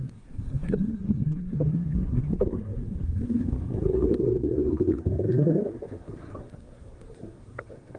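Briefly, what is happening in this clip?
Underwater sound picked up by a diving spearfisherman's camera: water moving past with many sharp clicks and knocks over a low rumble.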